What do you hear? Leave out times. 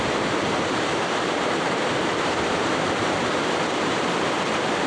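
Waterfall cascading over rock ledges into a plunge pool: a steady, unbroken rush of falling water.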